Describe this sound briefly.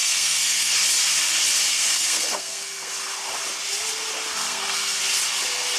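Express steam locomotive 18 201 blowing off steam from its open cylinder drain cocks as it starts to move.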